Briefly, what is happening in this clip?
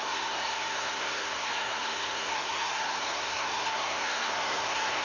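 Bissell CrossWave wet-dry floor cleaner running steadily while washing a rug, its motor and brush roll making a steady whine over a hiss. The whine dips slightly in pitch now and then as the cleaning head moves over the rug.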